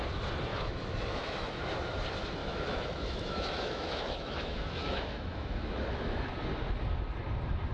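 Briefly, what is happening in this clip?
Icelandair Boeing 757 jet engines on final approach.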